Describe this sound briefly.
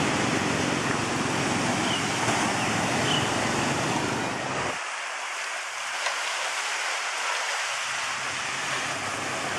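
A motorbike towing a tuk-tuk carriage runs through floodwater, its small engine droning under the wash of splashing water.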